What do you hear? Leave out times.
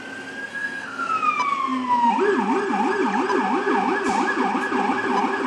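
Fire engine siren switching modes.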